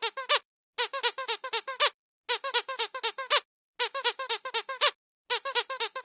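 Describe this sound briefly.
Squeaky dog toy being squeezed.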